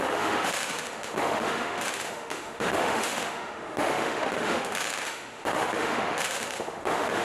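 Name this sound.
fireworks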